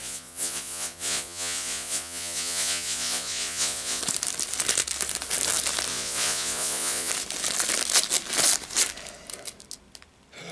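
Gift-wrapping paper being torn and crinkled by hand as a present is unwrapped, a dense run of rustling and ripping that stops near the end.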